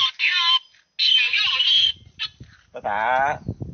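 Electric tricycle's reverse-warning speaker playing a recorded voice announcement in a foreign language, repeated in two short phrases, thin and high-sounding with little low end: the signal that reverse is selected. A man speaks a word near the end.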